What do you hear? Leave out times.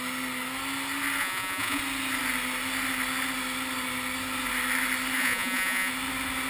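Yamaha RX-1 snowmobile's four-stroke four-cylinder engine running at a steady pitch while riding, with a slight swell.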